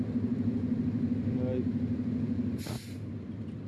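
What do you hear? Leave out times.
A large truck engine idling steadily.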